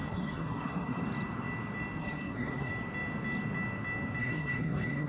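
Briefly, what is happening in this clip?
A train rolling past on the rails: a low rumble from the wheels and cars.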